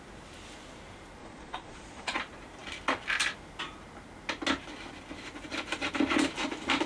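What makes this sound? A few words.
tool handling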